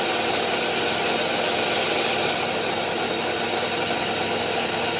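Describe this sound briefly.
Schaublin 102VM lathe running, with an indexable-insert turning tool cutting into the spinning workpiece: a steady machining noise with a faint, evenly repeating high tick.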